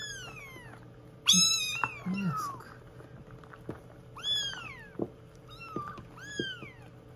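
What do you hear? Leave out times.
Young kittens mewing while being shampooed: about seven high, thin mews that rise and fall in pitch.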